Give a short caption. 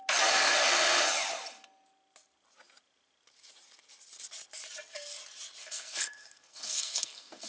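Strip of sandpaper pulled back and forth around the steel shaft of a Briggs & Stratton electric starter, cleaning up the shaft for its pinion gear.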